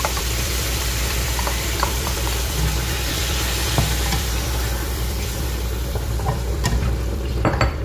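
Ground meat tipped into hot oil and sautéed onion and garlic in a nonstick frying pan, sizzling. The sizzle is loudest as the meat lands and dies down over several seconds. Near the end a nylon spatula taps and scrapes against the pan as the meat is stirred.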